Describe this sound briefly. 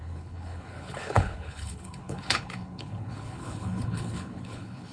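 Handling noises as an altered-book art journal is turned around on a tabletop: a few light knocks and taps.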